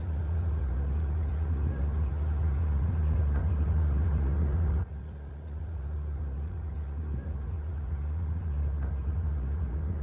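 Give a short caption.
Narrowboat diesel engine running steadily under way, a low even drone.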